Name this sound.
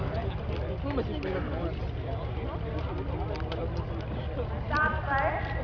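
race car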